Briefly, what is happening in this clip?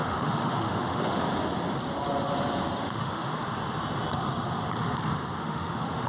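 A basketball bouncing on an indoor court floor, with repeated thuds as it is dribbled and bounce-passed, over a steady hiss of room noise.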